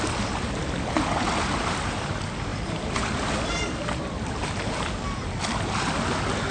Aix-les-Bains, France - the lake
17 June, 19:15